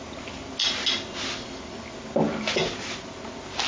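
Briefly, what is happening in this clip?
Metal spoon clinking against a ceramic soup bowl.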